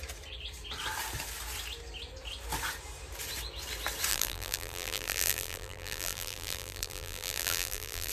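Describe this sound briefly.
Rustling and crinkling of plastic deco mesh and ribbon loops being handled and arranged, with scattered small clicks, over a low steady hum.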